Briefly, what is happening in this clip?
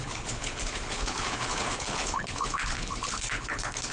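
Cereal rings pouring from a plastic container into a clay bowl: a dense run of small clicks and patters.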